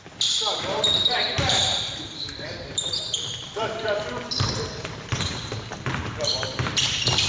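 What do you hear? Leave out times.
Basketball being bounced on a hardwood gym floor during play, among players' voices and short high squeaks, all echoing in the large hall.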